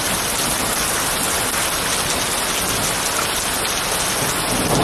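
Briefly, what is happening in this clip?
Recording of steady heavy rain with rolling thunder.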